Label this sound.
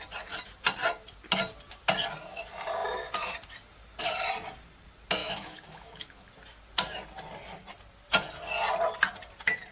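spatula and pan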